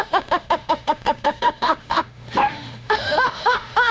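A woman laughing loudly and scornfully with her head thrown back: a fast, staccato run of about a dozen 'ha' pulses, a short break about two seconds in, then a few more.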